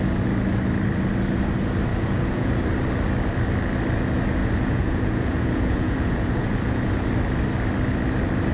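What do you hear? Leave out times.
BMW R1250GSA motorcycle's boxer-twin engine cruising at a steady pitch, heard from a front-mounted camera under a constant rush of wind and road noise.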